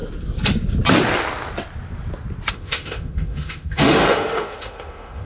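Two gunshots about three seconds apart, each a sharp crack with a short fading tail, and a few faint clicks between them.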